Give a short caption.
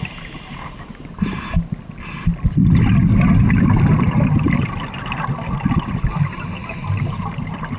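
Scuba diver breathing through a regulator underwater.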